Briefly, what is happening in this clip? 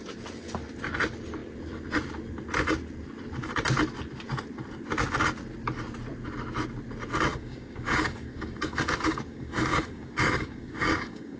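Small carving knife cutting and scraping cottonwood bark by hand in short, irregular strokes.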